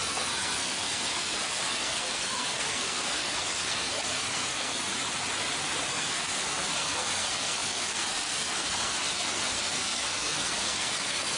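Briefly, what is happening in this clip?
Running water rushing steadily, an even noise that does not change or break.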